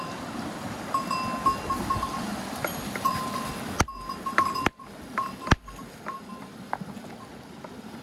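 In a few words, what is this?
rock hammer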